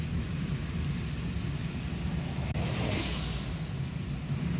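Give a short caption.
Steady road and engine rumble of a moving car heard from inside the cabin, with the rushing noise of vehicles passing several times.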